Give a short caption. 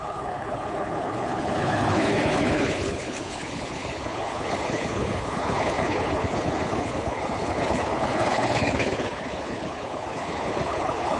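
Express train of passenger coaches hauled by a WAP-4 electric locomotive passing at speed: a steady rush of wheels on rail with repeated clickety-clack swells as the bogies cross the rail joints.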